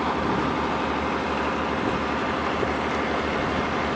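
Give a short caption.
A tractor engine running steadily under load while it drives a sawmill by a flat belt.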